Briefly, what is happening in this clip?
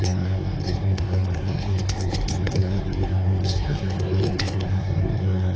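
Wet hands pressing and patting raw minced chicken mixture into flat nugget patties: soft squelching with small, scattered clicks. A steady low hum runs underneath.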